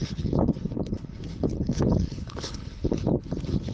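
Footsteps on dirt and concrete: a handful of uneven steps, with the scuffs and crunches of someone walking.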